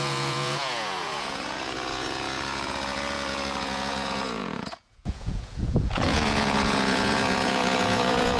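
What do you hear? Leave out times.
Homelite Super 2 two-stroke chainsaw revving up and down as it cuts overhead tree branches.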